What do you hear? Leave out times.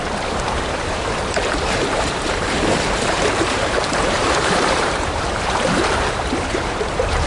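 Dental suction drawing off the ultrasonic scaler's water spray and saliva during tartar scaling.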